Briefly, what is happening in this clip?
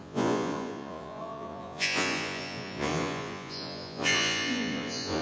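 Badminton rally.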